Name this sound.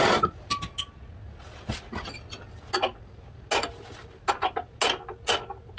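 gas torch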